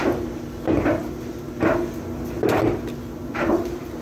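Five hard knocks about a second apart, each with a short ringing tail: a glass candle jar being handled and bumped on a desk.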